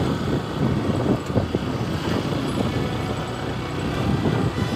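Motorcycle riding along a rough dirt track: the engine running under a dense, uneven low rumble.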